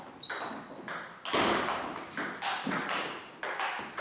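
Celluloid-type table tennis ball being hit back and forth in a rally: sharp clicks of the ball on rubber bats and bounces on the table, two or three a second, each followed by echo in the hall.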